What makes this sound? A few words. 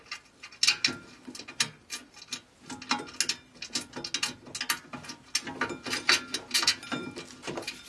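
ratchet wrench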